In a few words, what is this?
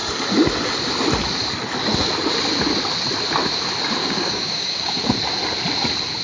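splash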